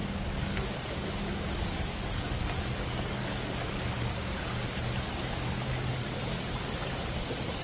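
Fast-flowing floodwater of a swollen creek rushing past, a steady rushing noise with a strong low rumble underneath.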